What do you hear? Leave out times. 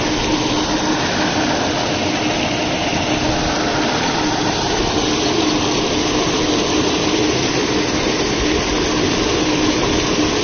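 Paddlewheel aerators churning shrimp-pond water: a steady splashing rush with a constant hum underneath.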